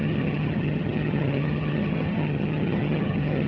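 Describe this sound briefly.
Convair B-36 bomber's engines running steadily as the aircraft taxis: a dense, even, low engine drone with no change in level, dull-sounding as on an old film soundtrack.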